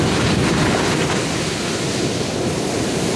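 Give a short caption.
Sea waves breaking and washing up a sandy beach: a continuous rush of surf that swells and eases in slow surges.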